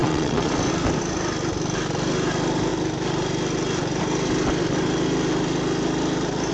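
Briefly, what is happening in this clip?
Three-wheeler ATV's engine running steadily while being ridden, its pitch rising and easing a little a few times with the throttle.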